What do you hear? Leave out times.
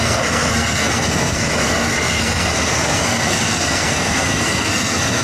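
Amtrak passenger train passing close by.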